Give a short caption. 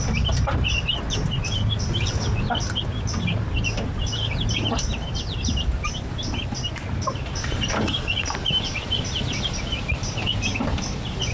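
Continuous rapid high chirping of birds, with scattered sharp clicks and knocks.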